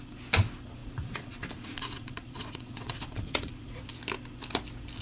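A stack of chrome baseball trading cards being flipped through by hand: light, irregular clicks and slides as each card is moved to the back of the stack.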